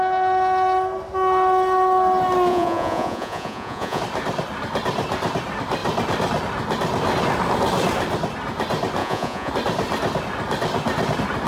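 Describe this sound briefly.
Indian Railways express train passing close by: the locomotive's multi-tone horn sounds loudly.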